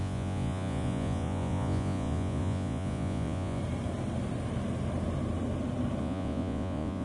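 Crawler excavator's diesel engine running steadily as it digs and lifts a bucket of soil.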